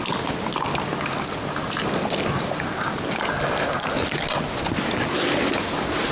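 German shepherd snuffling after flies: scattered light clicks and taps from the dog, with one sharper click a little under four and a half seconds in.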